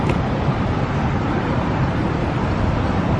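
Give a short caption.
Steady road traffic noise.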